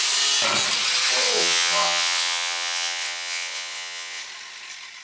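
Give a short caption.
Angle grinder cutting into car body sheet metal, trimming off a sharp edge.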